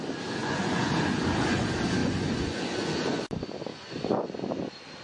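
F-35B Lightning II's F135 turbofan jet engine running on the runway: a steady jet roar with a high whine, cut off suddenly about three and a half seconds in and replaced by quieter jet noise with a higher whine.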